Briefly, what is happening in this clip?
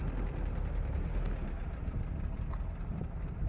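Off-road 4x4 engines running at low revs, a steady low rumble, as vehicles crawl down a muddy slope. A short horn toot comes late on, after a few brief high whistle-like tones.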